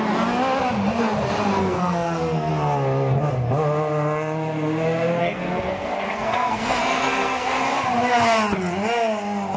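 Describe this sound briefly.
Rally car engine working hard up a mountain stage.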